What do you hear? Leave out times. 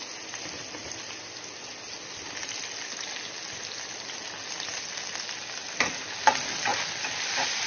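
Sliced onions frying in oil in a pan on a gas stove: a steady sizzle.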